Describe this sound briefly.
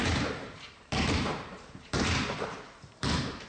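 Basketballs thudding as they are thrown and caught between partners.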